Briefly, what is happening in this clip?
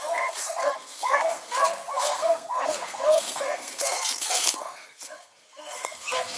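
A pack of beagles yipping and baying in fast, overlapping calls, working quarry holed up in thick cover.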